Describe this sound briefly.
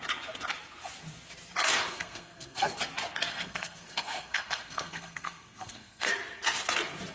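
Giant panda chewing and crunching bamboo: a quick, irregular run of crisp cracks and crunches, with several louder snaps as it bites through the stalk.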